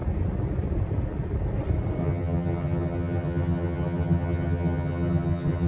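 Combine harvester running, heard from inside its cab as a steady low rumble. About two seconds in a steady whine joins it as the unloading auger runs, pouring barley into a trailer alongside.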